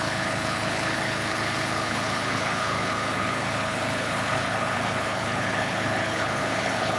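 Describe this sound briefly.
Small engine-driven ground heater cart running steadily, blowing warm air through its duct into an aircraft engine to preheat it for a cold start. A constant low hum with an even mechanical drone over it, no changes in speed.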